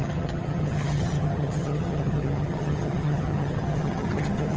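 Steady low mechanical hum of running machinery, with a few light clicks and a brief hiss about half a second in.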